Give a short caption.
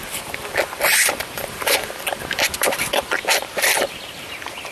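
Shire foal suckling at the mare's udder, latched on and drinking milk.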